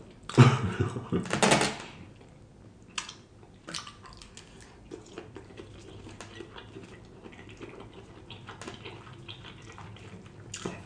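Metal fork clicking and scraping in a foam takeout container as food is picked up, with small eating noises. About half a second in there is a brief voiced sound.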